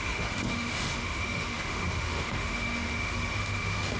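Steady mechanical hum with a high, even whine running under it, and a few light knocks and clicks from handling the boxed servo motor parts.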